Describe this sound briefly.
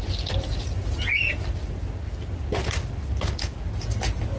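Gloved hands handling potting soil and plastic pots, giving scattered soft knocks and rustles.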